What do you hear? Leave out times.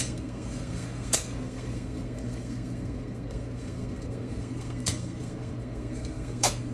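A steady low hum, with about eight scattered sharp clicks and snips from artificial flower stems being handled and worked into a foam flower ball.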